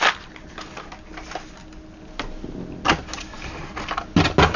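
Hot Wheels cars in plastic blister packs on card backs being handled and pulled from a cardboard case: a few irregular sharp clicks and taps of plastic and card, two close together near the end.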